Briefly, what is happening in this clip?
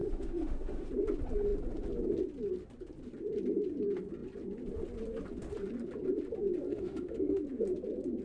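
A flock of pouter pigeons cooing all at once: a dense, continuous chorus of overlapping low coos.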